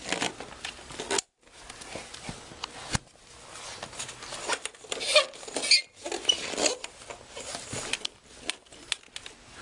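Hand-handling of a folding kayak's frame inside its hull skin: the longerons and their slide sleeve being pulled together and slid into place, with scattered clicks, knocks and scraping and rustling of the skin.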